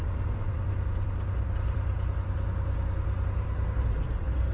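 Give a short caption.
Semi truck's diesel engine running as the truck drives slowly, a steady low rumble heard from inside the cab along with road noise.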